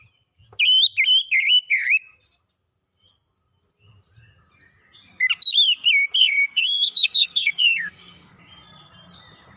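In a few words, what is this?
magpie-robin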